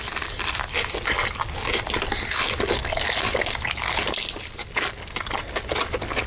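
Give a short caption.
Close-miked crunching and chewing of mozzarella corn dogs with a crisp, crumb-coated crust, two people biting and chewing at once in dense, irregular crackles.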